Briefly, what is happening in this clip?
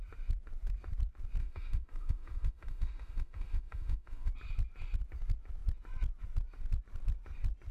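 Running footsteps jolting a body-worn action camera: a quick, even rhythm of low thumps that goes on without a break.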